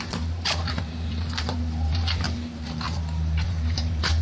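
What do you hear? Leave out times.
Footsteps crunching on a trail, irregular short crunches under a steady low hum.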